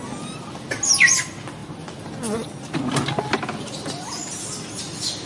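Infant macaque squealing. The loudest is one sharp, high-pitched squeal that falls in pitch about half a second in, and a few shorter, lower cries follow.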